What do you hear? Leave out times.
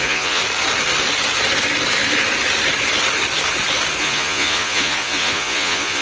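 Handheld electric mixer with a wire whisk running steadily, beating egg yolks and sugar into a pale, fluffy cream.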